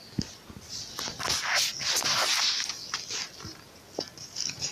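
Hands rolling a sheet of soft yeast dough studded with raisins into a log on a plastic tablecloth: irregular rustling, sticky peeling and soft clicks of dough and palms against the plastic, with a sharp tap about half a second in.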